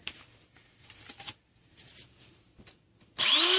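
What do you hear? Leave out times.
Handheld electric mushroom drill (a high-speed pistol-grip shiitake inoculation drill) with its stop-collar bit boring into a hardwood log.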